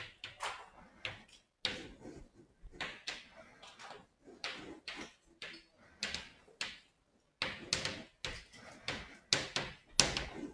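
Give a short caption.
Chalk writing on a chalkboard: an irregular run of light, quick taps and short scrapes as figures and letters are written, with brief pauses between groups.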